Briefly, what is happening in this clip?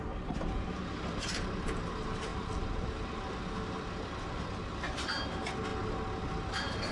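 An engine idling steadily, with sharp metal clicks and clanks as the lid of a steel pail is worked open.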